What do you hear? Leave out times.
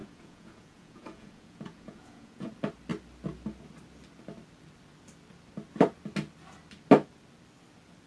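Metal wire whisk stirring a glue and liquid-detergent slime mixture in a plastic bowl, its wires clicking and knocking irregularly against the bowl.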